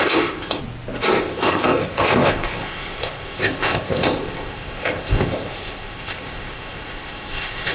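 Irregular clicks and knocks as hands handle a metal fire suppression bottle and its mounting clamps and brackets. A faint steady low hum runs underneath.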